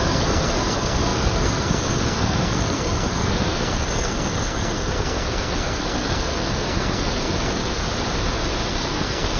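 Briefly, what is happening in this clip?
Onboard sound of an electric RC plane in flight: loud, steady wind rush over the airframe and camera microphone, with the high whine of its Turnigy D3536 brushless motor and 8x6 propeller.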